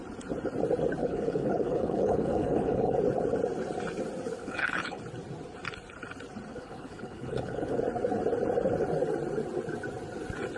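Scuba diver's exhaled bubbles rumbling out of the regulator underwater: two long exhalations a few seconds apart, with a brief higher hiss between them.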